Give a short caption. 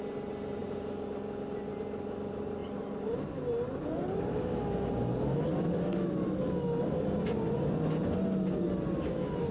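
Irisbus Crossway coach's diesel engine idling steadily.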